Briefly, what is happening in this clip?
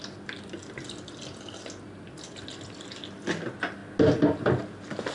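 A spoon mixing flour and water into chapati dough in a bowl: scattered irregular taps and clicks.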